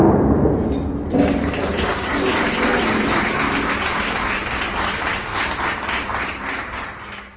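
The last notes of an electric bass and guitar ringing out and fading, then audience applause starting about a second in and cutting off suddenly near the end.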